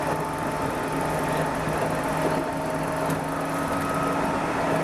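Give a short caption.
213 series electric train's motor and gear whine, several tones rising slowly in pitch as the train gathers speed, over steady wheel and rail rumble.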